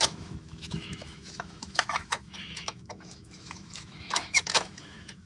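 Handling of an outdoor outlet's plastic weatherproof cover and an extension cord plug being pushed into the receptacle: a string of irregular light clicks and taps.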